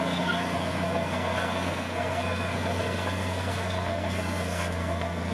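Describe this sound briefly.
Komatsu D60P crawler bulldozer's diesel engine running steadily under load as it pushes earth.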